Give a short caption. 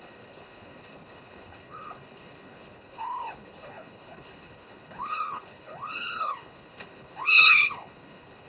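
Two-week-old Bengal kittens mewing.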